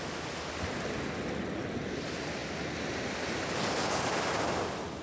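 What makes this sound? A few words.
sea waves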